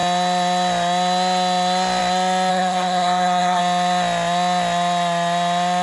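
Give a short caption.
Husqvarna 460 Rancher two-stroke chainsaw held at full throttle at a steady pitch, cutting through a felled log.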